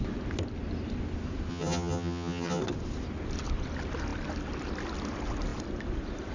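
Wind buffeting the microphone on a fishing kayak as a steady low rumble, with a few short knocks and splashes from the kayak paddle. Near the end the high hiss cuts off suddenly.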